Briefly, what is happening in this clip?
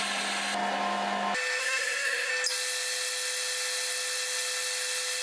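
Metal lathe running with a strip of sandpaper held against the small metal pen part spinning in its chuck: a steady motor whine with the hiss of the abrasive.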